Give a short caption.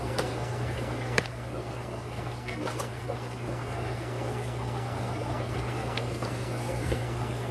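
Aquarium water steadily running and trickling, with a constant low hum underneath and a few faint ticks.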